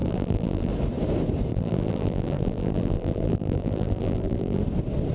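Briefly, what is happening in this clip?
2004 Mini Cooper S, a supercharged four-cylinder, driven hard on a race track: a steady rush of wind and road noise over the engine.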